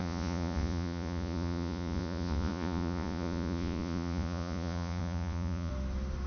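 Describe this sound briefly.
Hyundai 140 tracked excavator running steadily under load while digging clay, its engine and hydraulics holding several steady tones that shift as the boom and bucket work.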